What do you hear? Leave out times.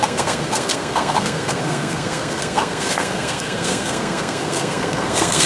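Fineliner pen scratching across sketchbook paper in short, irregular strokes as lines are drawn.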